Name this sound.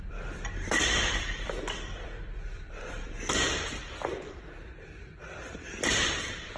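barbell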